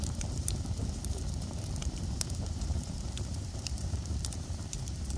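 Campfire crackling: scattered sharp pops, one louder about two and a half seconds in, over a low steady rumble.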